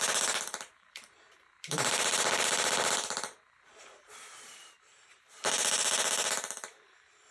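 Handheld mini Tesla coil firing its spark in three bursts, each a loud, harsh, pitched buzz of very rapid crackling pulses lasting one to two seconds, with short quiet gaps between.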